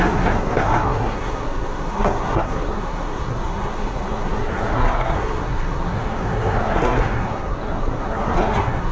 Soundscapes > Urban
Sound taken underneath bridge with cars hitting ramp as they cross.